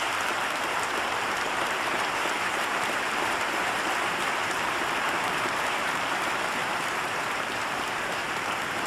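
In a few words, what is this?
applause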